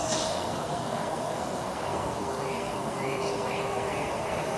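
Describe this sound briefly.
Birds calling outdoors.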